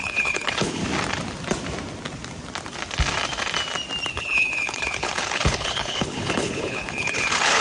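Aerial fireworks display: shells burst with about eight sharp bangs at irregular intervals, over several whistles that slide down in pitch. About seven and a half seconds in there is a short crackling hiss.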